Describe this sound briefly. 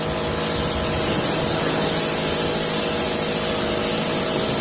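Sun Joe pressure washer running steadily, its pump motor humming under the hiss of a plain-water spray jet hitting a pickup truck's body: a pre-rinse before foaming.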